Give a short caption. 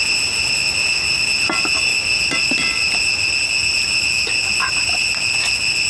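Cleaver chopping through goat ribs on a chopping block.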